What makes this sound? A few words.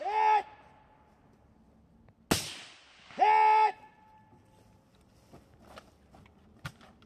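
rifle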